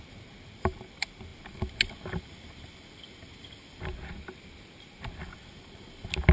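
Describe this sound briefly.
Scattered clicks and knocks.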